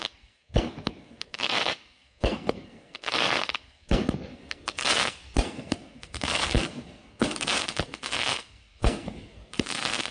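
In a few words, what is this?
fireworks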